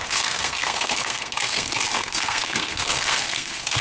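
Plastic postal mailer bag crinkling and rustling as hands work it open and reach inside, a continuous crackle of handled plastic.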